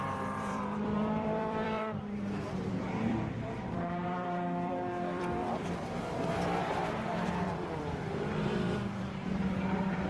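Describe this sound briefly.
Rallycross cars racing on the circuit, their engines revving hard and dropping back with each gear change and corner, the pitch rising and falling again and again.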